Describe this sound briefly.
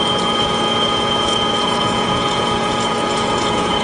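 Lathe drilling through 3-inch-thick 6061 aluminum with a 1-3/4-inch coolant-through Kyocera indexable insert drill at about 450 RPM: a steady cutting whine of several held tones over an even hiss, with faint ticks.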